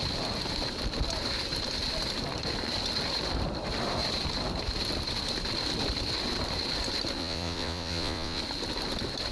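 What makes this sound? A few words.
mountain bike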